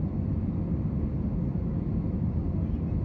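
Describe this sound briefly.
Jet airliner's engines and airflow heard inside the passenger cabin during the climb after take-off: a steady, deep rumble that does not change.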